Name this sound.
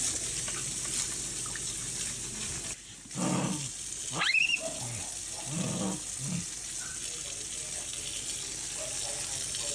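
faucet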